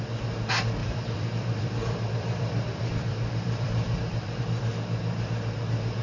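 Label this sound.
hum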